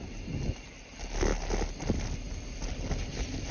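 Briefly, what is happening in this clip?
Mountain bike riding fast down a dirt singletrack: the tyres crunch over dirt, gravel and dry leaves, with a steady rumble and knocks and rattles as the bike hits bumps.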